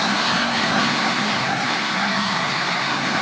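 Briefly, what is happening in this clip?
Class 153 single-car diesel multiple unit approaching the level crossing at low speed: a steady hiss of engine and wheels on rail with a thin, high, steady whine above it.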